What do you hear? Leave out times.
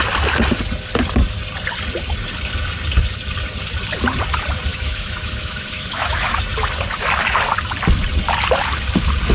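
Water trickling and lapping against a bass boat's hull.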